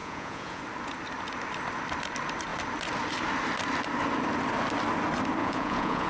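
A sack being torn open at its top: a run of sharp crackling snaps, over the steady noise of a car on the road that grows louder toward the end.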